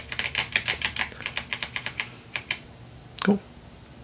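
Computer keyboard typing: a quick run of keystrokes for about two seconds, then a few more keystrokes shortly after.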